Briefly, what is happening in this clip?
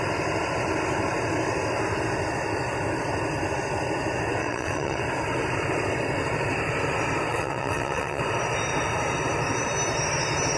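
Diesel locomotive engine running steadily, an even, continuous noise with hiss.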